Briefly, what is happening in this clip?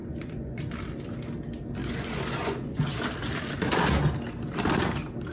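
Chicken broth being poured and slid out of plastic zip-top bags into an Instant Pot's stainless inner pot: liquid splashing, with plastic bags crinkling and being handled.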